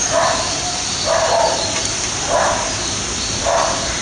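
Kachoris deep-frying in a wok of hot oil, a steady sizzle, under four short animal calls about a second apart that stand out above it.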